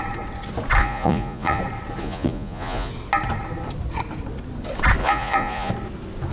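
Crickets singing in one steady high-pitched trill, with sharp knocks near the start, about half a second in and about four and a half seconds in, and several short ringing clicks between them.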